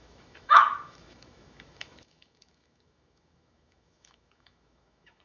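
A dog barks once, sharply, about half a second in, followed by a few faint clicks.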